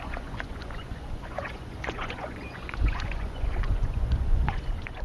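Kayak on a river: water splashing and dripping from paddle strokes and lapping at the hull in many small ticks, with a low rumble that grows louder about three seconds in.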